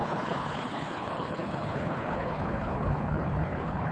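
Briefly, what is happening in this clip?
Boeing 737-700 jet airliner on landing approach passing low overhead.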